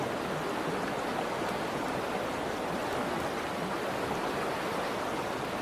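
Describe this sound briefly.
Steady rushing noise like running water, even and unbroken.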